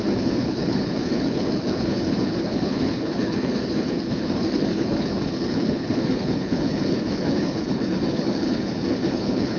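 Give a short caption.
Steady airliner cabin noise during the landing approach: jet engine and airflow noise heard from a window seat.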